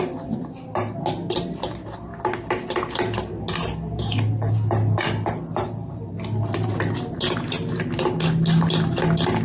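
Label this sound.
utensil on bowl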